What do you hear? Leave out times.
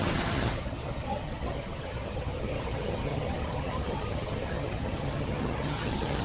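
White-water rapids of the Berdan River rushing over rocks.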